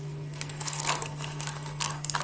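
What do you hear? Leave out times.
Baking paper crinkling and rustling in irregular spurts as hands press and spread soft yeast dough out to the edge of a paper-lined round baking tray, with small clicks and taps; a steady low hum runs underneath.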